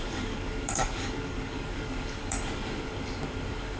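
Computer mouse clicking: a quick double click about a second in, a single click at about two and a half seconds and a faint one after it, over a low steady hiss.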